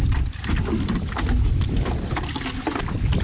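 Wind rumbling on a chest-worn camera's microphone, with irregular clicks and knocks of gear being handled as a fishing rod is strapped under a paddleboard's bungee cords.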